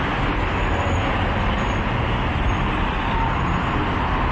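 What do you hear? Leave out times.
City street traffic: car engines running and passing.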